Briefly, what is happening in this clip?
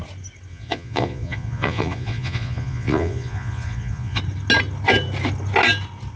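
Plastic and metal clicks and knocks as the clear plastic bowl and metal cap of a JCB 3DX backhoe loader's air-intake pre-cleaner are handled and seated by hand.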